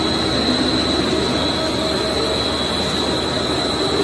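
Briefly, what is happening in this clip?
Plastic pelletizing line running: a steady mechanical din with a high, steady whine over it.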